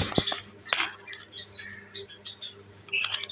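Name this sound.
lovebird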